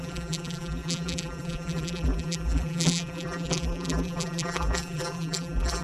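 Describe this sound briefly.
A steady low hum under a noisy background.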